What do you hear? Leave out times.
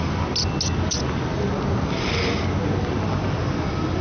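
House sparrow chirping.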